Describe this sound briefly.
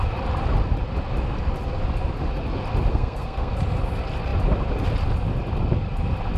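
Steady rush of wind buffeting the microphone of a camera on a moving road bike, mixed with road noise from riding on asphalt.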